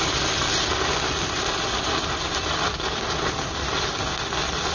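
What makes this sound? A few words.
sparkler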